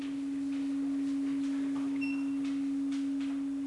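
Sound-system feedback: one steady pure tone at a low-middle pitch rings on, swelling slightly in loudness.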